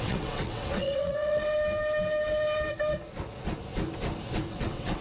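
Steam locomotive 34028 Eddystone, a rebuilt Bulleid West Country class light Pacific, hissing steam. About half a second in it gives one steady whistle blast lasting about two seconds. After the whistle comes a rhythmic beat of about three a second.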